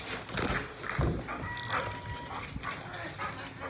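A pet dog close by, making small sounds: a few soft knocks or taps and, about halfway through, a faint thin whine.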